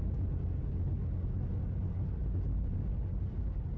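Loud, steady low rumble of a car driving at highway speed: road and wind noise heard from inside the moving car.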